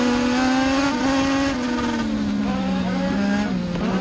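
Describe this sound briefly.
Legends race car's Yamaha motorcycle four-cylinder engine heard from inside the cockpit under racing load on a dirt oval.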